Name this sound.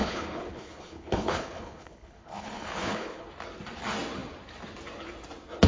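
punching bag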